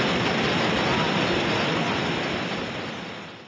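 Trümmelbach Falls, meltwater pouring through a rock gorge: a loud, steady rush of falling water and spray that fades out over the last second and a half and cuts off just before the end.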